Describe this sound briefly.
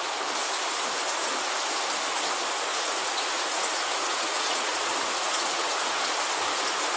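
Steady rain falling, a dense even hiss with fine ticks of individual drops hitting a hard surface.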